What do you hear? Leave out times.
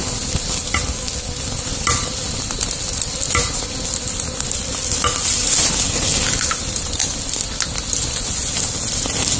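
Wood campfire crackling.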